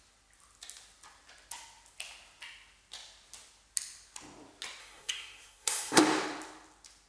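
Raw hearts being juggled, each catch a short, soft slap in the hands, about two a second. About five and a half seconds in, one is dropped and lands on the floor with a loud, heavy thud.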